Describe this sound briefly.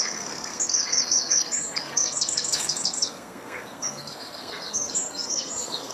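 A small songbird singing repeated phrases of high, quick chirps and rapid trills.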